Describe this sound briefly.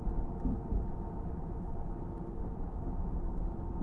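Ride noise inside a moving car.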